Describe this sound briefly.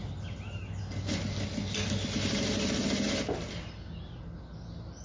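Jack industrial straight-stitch sewing machine sewing a seam in soft fabric in two runs.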